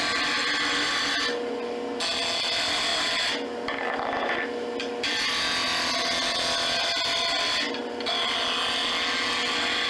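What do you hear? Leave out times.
Hand-held turning tool cutting a spinning red oak blank on a wood lathe, taking the square off it. The cutting comes in several long passes broken by short pauses, over the lathe's steady motor hum.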